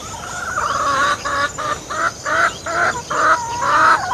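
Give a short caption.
Domestic chickens clucking in repeated short runs.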